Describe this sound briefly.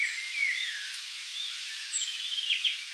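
Forest ambience of several birds chirping and calling over a steady high hiss.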